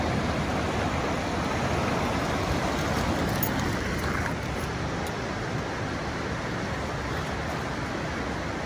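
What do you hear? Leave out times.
Steady wash of water on a rocky shoreline: gentle surf and trickling water over rock.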